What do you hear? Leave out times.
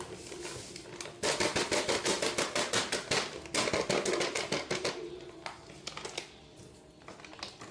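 Powdered chocolate cake mix being shaken out of its plastic packet into a blender jar.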